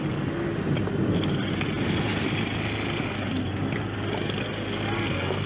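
Roadworks noise: an engine runs steadily, with a few sharp knocks scattered through it, as a pickaxe and shovels strike gravel.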